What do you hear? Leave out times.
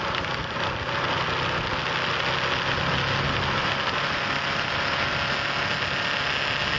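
Vehicle engine running with steady wind and road noise while driving.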